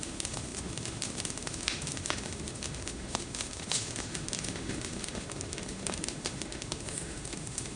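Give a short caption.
A Christmas tree burning on an open burn pile.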